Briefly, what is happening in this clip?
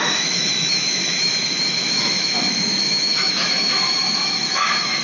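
A steady, high whistling tone held at one pitch, wavering slightly.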